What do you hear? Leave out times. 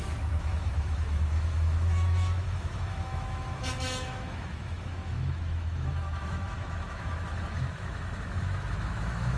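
A convoy of heavy diesel lorries driving slowly past, their engines rumbling steadily.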